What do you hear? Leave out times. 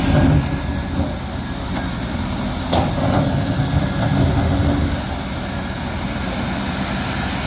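Diesel earthmoving machines working.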